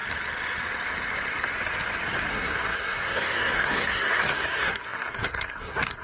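Vaterra Twin Hammers radio-controlled rock racer driving over dirt and gravel, its electric motor and drivetrain whining steadily, louder for a moment as it climbs. About five seconds in, a quick run of sharp knocks and clatters follows as the truck tips over and tumbles.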